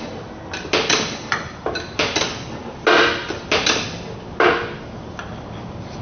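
Sharp metallic clinks and clanks, about a dozen in the first five seconds and then only a faint tick or two, from the gear-oil pump hose and fill plug being handled at a rear differential's fill hole as the axle is topped up with gear oil.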